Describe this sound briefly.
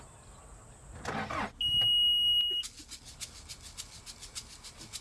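A work vehicle's engine starting and running.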